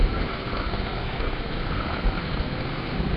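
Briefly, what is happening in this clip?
Steady sloshing and rushing of water as a fishing gill net is handled and lifted through the water by hand.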